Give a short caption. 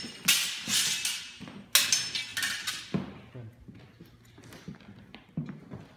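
Steel training longswords clashing in sparring.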